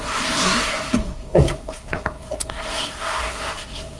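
Handling noise of a paintball marker being slid out of its padded gun case and set down on a table: rubbing, then a soft knock about one and a half seconds in and a few small clicks.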